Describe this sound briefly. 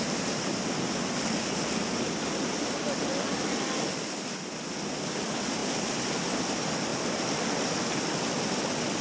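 Steady rush of river whitewater churning over rocks in a rapid.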